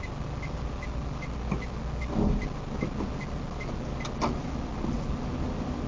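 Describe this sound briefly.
Car engine idling, heard inside the cabin.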